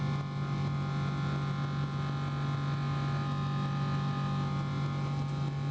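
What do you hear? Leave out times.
Boeing 777 cabin noise during the climb: a steady jet-engine drone with rushing air, heard from inside the cabin.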